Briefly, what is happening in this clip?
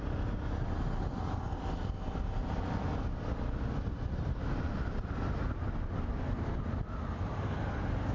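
Yamaha XTZ 250 Ténéré's single-cylinder four-stroke engine running under way, heard from the rider's own bike, rising and falling with the throttle, with steady low rumble from air rushing past the microphone.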